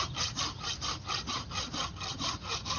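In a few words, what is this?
hoof rasp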